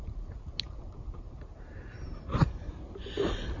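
A quiet pause with a faint low rumble of phone handling, a faint click about a second in and a short sharp sound past the middle, then a breath drawn in near the end.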